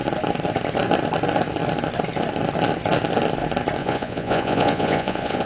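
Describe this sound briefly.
Vintage electric moka pot brewing: a steady hiss of steam with dense sputtering and crackling from the boiling water and percolating coffee, sped up.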